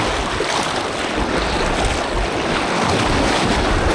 Soundscapes > Nature
Ocean Waves Crashing Again Rocks
This recording is waves crashing against rocks. There is a little wind noise but can be clipped to remove
coast, ocean, ocean-noise, seaside, surf, waves, waves-breaking, waves-crashing-against-rocks